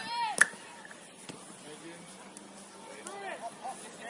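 Footballers shouting to each other during a match, with a sharp knock of the ball being kicked about half a second in and a fainter knock a second later. More shouted calls come near the end.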